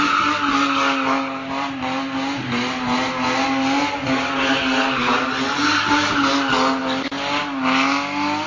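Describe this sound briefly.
Toyota 2JZ 3.0-litre straight-six in a drift-built Datsun sedan held at high revs while drifting, its pitch rising and falling with the throttle, with tyres squealing and skidding on the tarmac.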